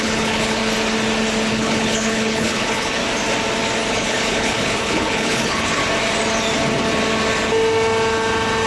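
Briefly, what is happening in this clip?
Hydraulic cardboard baler running.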